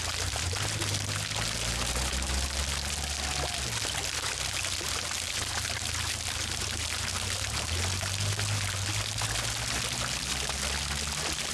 Sound effects > Natural elements and explosions
250710 20h24 Esperaza Place de la laïcité - NW edge - Top of fountain - MKE600
Subject : Recording the fountain from Place de la laicité in Esperaza. Here focusing on top of the fountian. Sennheiser MKE600 with stock windcover P48, no filter. Weather : Processing : Trimmed in Audacity.
2025, Aude, Hypercardioid, MKE-600, MKE600, FR-AV2, Juillet, Shotgun-microphone, Single-mic-mono, 11260, Esperaza, top, output, Tascam, Shotgun-mic, July, Sennheiser